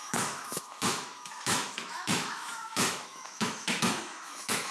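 Small mini-hoop basketball bouncing in a steady dribble, about seven sharp bounces roughly two-thirds of a second apart, each with a short ring.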